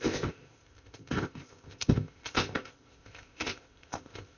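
Trading cards being flipped one by one from a stack by hand, each card snapping against the others with a sharp click; about six irregularly spaced snaps.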